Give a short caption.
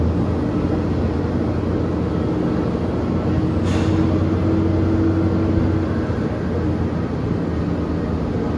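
Heavy machinery running with a steady, loud low drone and a humming tone above it.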